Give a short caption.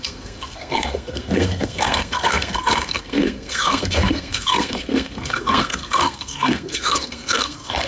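Matcha-coated ice being bitten and crunched between the teeth: a dense run of sharp, crackling crunches.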